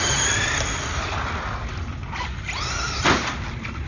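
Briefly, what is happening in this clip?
Traxxas Slash RC truck's Velineon brushless motor whining as it speeds up and slows down, the pitch rising and falling.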